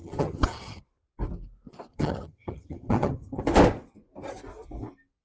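Hood of a Craftsman riding mower being handled and fitted into place while it hangs from a hoist chain: a string of irregular clunks, knocks and rattles.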